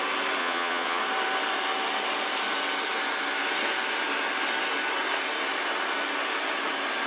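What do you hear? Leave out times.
First-generation Xiaomi Mi Robot Vacuum running its suction fan in Quiet mode.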